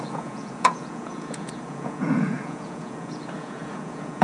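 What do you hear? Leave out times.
Scattered clicks and light knocks of hands working small metal parts, a chrome fuel pressure regulator with gauge and brass hose barbs, on the car's inner fender.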